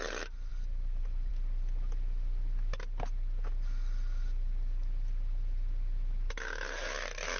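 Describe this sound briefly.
Close handling noise, scraping and rustling, from someone working with his hands near his clip-on microphone.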